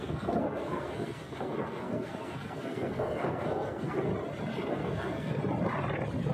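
Steady rumbling noise of a ship at sea, with wind buffeting the microphone.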